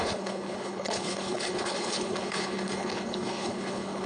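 Chopsticks stirring noodles in paper instant-noodle cups, with a few light clicks and one sharper tap about two and a half seconds in, over a steady low hum.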